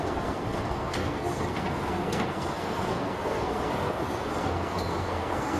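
Steady running noise inside a carriage of an MTR M-Train under way: rumble of wheels on the rails with a low hum, a few faint clicks, and a brief high squeal about four and a half seconds in.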